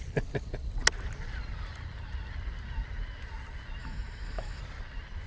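Wind rumbling on the microphone over open water, with a few sharp clicks in the first second as a baitcasting rod is swung through a cast.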